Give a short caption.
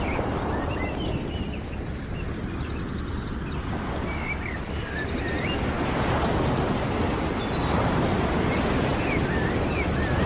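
Outdoor ambience of small birds chirping.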